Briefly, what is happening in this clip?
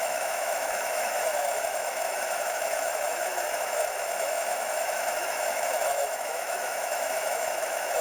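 Steady hiss from an amateur radio receiver, a band of noise strongest in the lower middle of the voice range, with no clear signal standing out.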